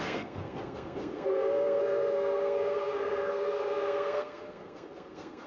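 The steam whistle of ex-South Australian Railways 520-class steam locomotive No. 520 sounds one chord of several notes, held for about three seconds. Before it, the running train gives a quick, even beat of about five knocks a second. After the whistle, the train is heard running more faintly.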